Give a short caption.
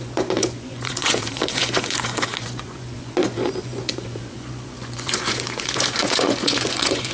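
Clear plastic blister packaging crinkling and crackling as small cork-stoppered glass bottles are handled and moved in it, with scattered sharp clicks. A faint steady low hum sits underneath.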